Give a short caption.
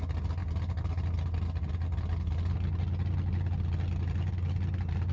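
Motorboat engine idling steadily with a deep, even rumble.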